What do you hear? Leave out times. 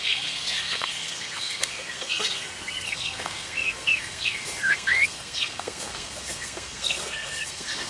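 Young Silkie chickens, two to three months old, calling: many short high peeps and chirps scattered throughout, with a few lower clucks among them.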